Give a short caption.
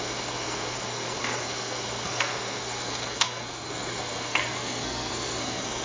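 Factory machinery noise from an automated engine-rack storage buffer: a steady hum with a constant mechanical hiss, and occasional short knocks and clanks from the lift carriage and roller conveyors.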